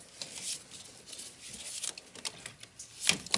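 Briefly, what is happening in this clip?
Engine repair work.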